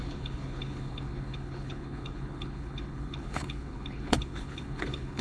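Small, evenly spaced ticking inside a car cabin, about three ticks every two seconds, over a steady low hum. Two sharper clicks come about three and four seconds in.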